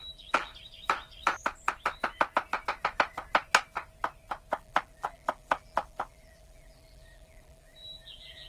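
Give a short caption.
Chef's knife slicing a cucumber on a wooden cutting board.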